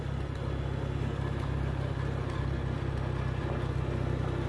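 Old tractor's engine running steadily as it drives along, a constant low hum.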